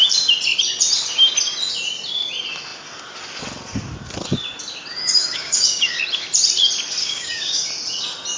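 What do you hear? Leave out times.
Many woodland songbirds singing at once in a dense spring chorus of overlapping chirps, warbles and trills.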